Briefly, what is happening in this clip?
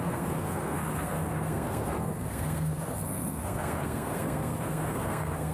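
Strong wind buffeting the microphone on a sailboat under way: a loud, steady rush.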